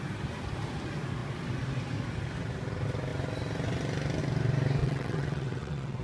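Street traffic with a motor vehicle engine running. The engine grows louder to a peak about four to five seconds in, then fades as it passes.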